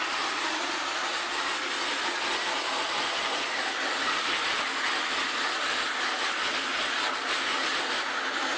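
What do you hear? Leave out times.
High-pressure water jet spraying onto a window-type air conditioner's coil and metal chassis as it is washed. It makes a steady, loud hiss with no breaks.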